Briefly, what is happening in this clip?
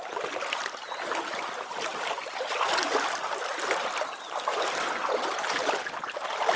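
A shallow, fast stream rushing and splashing around legs wading knee-deep through it, in uneven surges.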